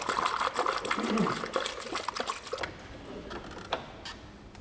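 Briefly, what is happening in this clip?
Coolant glugging and splashing as it is poured from a plastic jug into the car's cooling system, which is being refilled by gravity after new radiator hoses were fitted.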